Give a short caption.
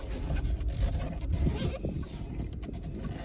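A vehicle moving slowly along a dirt road: a low, uneven road and engine rumble with wind buffeting the microphone.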